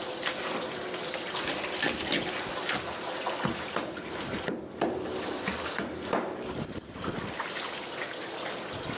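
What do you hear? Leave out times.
Kitchen faucet running in a steady stream onto fish pieces on a plastic cutting board as they are rinsed and scaled by hand, with frequent short clicks and knocks of the fish and knife on the board.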